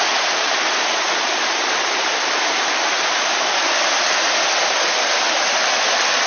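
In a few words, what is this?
waterfall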